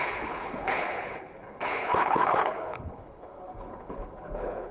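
Airsoft gunfire inside the plywood killhouse: short bursts of noise, then a quick run of sharp cracks about two seconds in, the loudest part.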